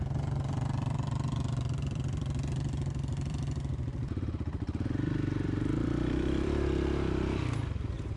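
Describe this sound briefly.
ATV engine running under load up a hill, the revs rising and falling as the throttle changes.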